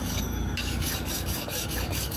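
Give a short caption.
Knife blade stroked back and forth on a sharpening stone: steel scraping on stone in repeated strokes.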